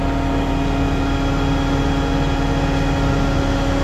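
Heavy equipment engine running at a steady speed, a constant droning hum with no change in pitch.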